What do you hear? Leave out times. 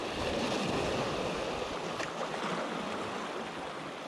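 Small sea waves washing against shoreline rocks.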